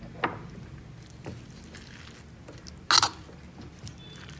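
Metal spoon clinking and scraping against a bowl while sauce is stirred into rice and vegetables, with a few light taps and a louder scrape about three seconds in, over a low steady hum.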